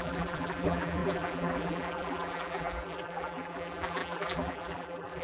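Water splashing and sloshing as people swim and wade in shallow sea water, over wind noise on the microphone.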